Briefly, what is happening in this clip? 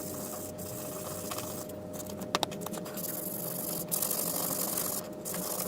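Abrasive pad rubbed by hand over a silver and African blackwood pencil barrel.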